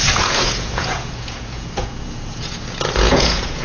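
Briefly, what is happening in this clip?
Paper rustling as a picture book's page is turned and the book handled, with a few light knocks and clicks.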